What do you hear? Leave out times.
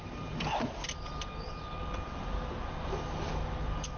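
Scattered light clicks and knocks of hands and metal fittings as a V-belt is worked onto the alternator and water-pump pulleys. Under them runs a steady low rumble with a faint steady whine.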